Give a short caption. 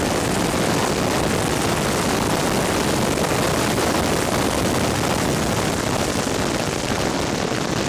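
Loud, steady roar of a vehicle moving at speed: engine and wind noise blended into one even rush, with no clear engine pitch.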